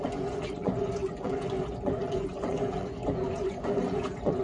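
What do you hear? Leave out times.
Top-loading Electrolux Turbo Limpeza 10.2 kg washing machine agitating a full tub of water and clothes: steady sloshing and splashing over a constant motor hum.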